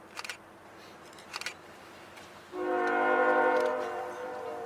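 Diesel freight locomotive's multi-chime air horn sounding one long blast for a grade crossing, starting suddenly about two and a half seconds in and fading off.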